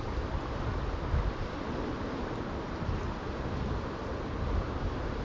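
Steady rush of river current mixed with wind buffeting the microphone in a low rumble, with no distinct events.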